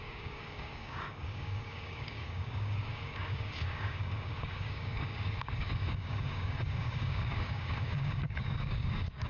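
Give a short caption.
Rigid inflatable boat running at speed, heard as a muffled low rumble through a GoPro's waterproof housing.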